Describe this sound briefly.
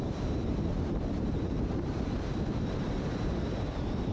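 Steady road noise from a car driving at motorway speed: tyre noise on the asphalt with wind buffeting the microphone, and a faint steady high whine.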